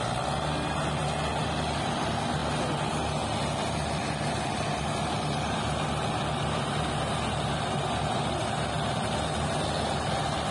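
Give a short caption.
Belarus tractors' diesel engines running hard together, a loud steady drone. The tractors are hitched to one another and pulling under heavy load.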